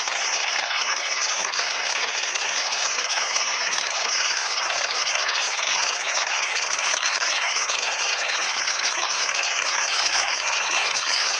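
A dense, unbroken barrage of firecrackers going off together in a fireworks display, a steady crackle with no single blast standing out. Thin-sounding, with very little bass.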